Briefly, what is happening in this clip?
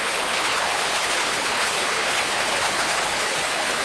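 Hail mixed with heavy rain pelting stone paving slabs: a dense, steady hiss of countless small impacts.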